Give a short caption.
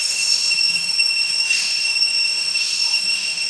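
Steady high-pitched insect drone.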